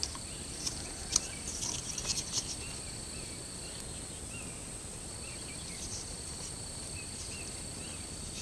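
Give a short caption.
Outdoor ambience of insects trilling steadily at a high pitch.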